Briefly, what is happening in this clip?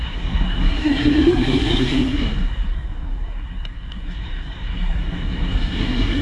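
Wind rushing over the microphone in flight, a heavy low buffeting with a whistling tone that rises and falls several times.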